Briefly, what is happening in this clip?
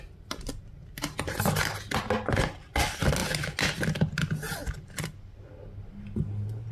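Paper handling close up.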